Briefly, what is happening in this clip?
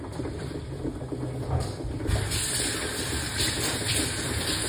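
Pot of water boiling on a stovetop with Jamaican boiled dumplings cooking in it.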